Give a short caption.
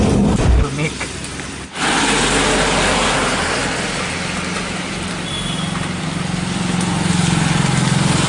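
Traffic on a wet road in the rain: motorbikes and scooters passing, their engines swelling and fading over a steady hiss of tyres and rain.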